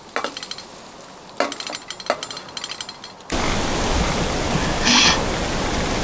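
A few light clinks and taps, sharp and separate. About halfway a steady hiss of background noise comes in suddenly, with one brief louder rush of noise about a second and a half later.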